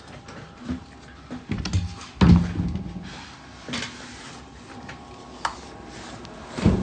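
Metal ladder being handled and set up: scattered knocks and clunks, the loudest a low thump about two seconds in, with a sharp click and another thump later on.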